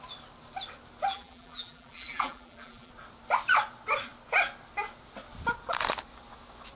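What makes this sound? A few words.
dog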